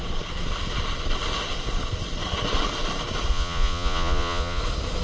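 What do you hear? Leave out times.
Steady rushing, scraping noise of sliding downhill on a groomed snow run, edges carving over the snow.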